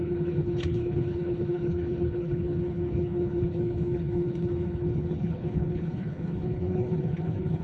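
Jet airliner's engines heard from inside the cabin, a steady drone with a held whining tone at taxi power while the plane lines up on the runway; the tone edges slightly higher near the end. A brief click about half a second in.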